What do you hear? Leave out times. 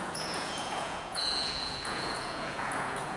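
Table tennis rally.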